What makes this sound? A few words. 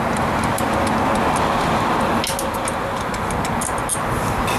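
hand tools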